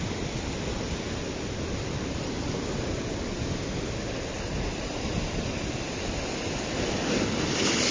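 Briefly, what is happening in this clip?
Sea surf breaking on and washing over a rocky shore: a steady rush of foaming water with four louder surges as waves crash against the rocks.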